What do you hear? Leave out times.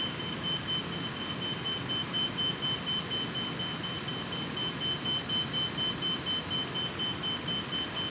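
Steady machinery running with a thin high whine as a forklift on a chain drum lifter lowers a filled steel oil drum onto a truck bed.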